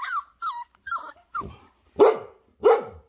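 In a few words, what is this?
puppy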